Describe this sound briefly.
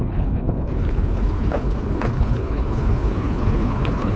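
Wind buffeting a body-worn action camera's microphone over a steady rumble of city traffic.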